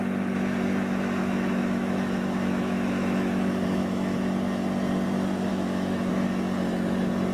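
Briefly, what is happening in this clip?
Can-Am 800R ATV fitted with a rubber track kit, its V-twin engine running steadily under way.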